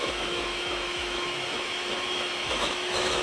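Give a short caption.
Sharp electric hand mixer running steadily on one speed, its beaters creaming butter, sugar and egg yolk in a stainless steel bowl, with occasional clicks of the beaters against the bowl.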